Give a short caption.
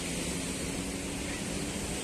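Rough sea with high waves breaking over concrete breakwater blocks: a continuous rush of surf and spray with a heavy low rumble.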